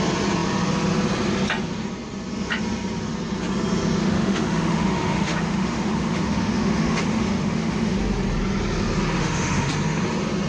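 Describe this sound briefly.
Sumitomo SH210 excavator's diesel engine running at a steady idle, warming up before work. A few light clicks sound over it.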